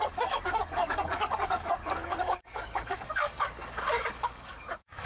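A flock of white chickens clucking and squawking in many short, overlapping calls, stirred up by someone reaching in to catch one. There is a brief break about two and a half seconds in.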